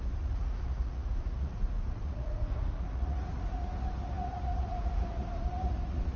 soundscape at new jewish cemetery. sounds of the nearby container station in the background